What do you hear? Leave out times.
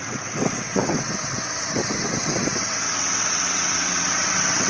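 Ford 8630 tractor's diesel engine working under load as it pulls a roll-over plough.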